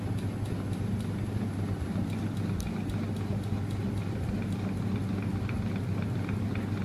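Homemade magnetic flywheel machine running: a small 12 V DC electric motor turning a 10 kg flywheel and crank linkage, with a steady low hum and rapid light ticking and clattering from the moving parts.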